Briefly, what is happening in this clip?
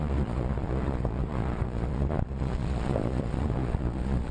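Steady wind rush on the microphone of a camera on a moving bicycle, over the rumble of city traffic.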